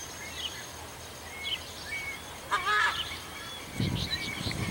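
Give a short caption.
Southern screamer calling from a treetop.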